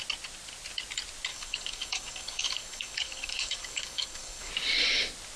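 Typing on a computer keyboard: a fairly quiet run of irregular keystrokes as words are keyed in, with a brief soft hiss about four and a half seconds in.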